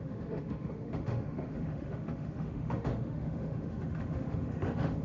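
Narrow-gauge miniature steam train running along the track, heard from on board a carriage: a steady low rumble with irregular clicks from the wheels and rails.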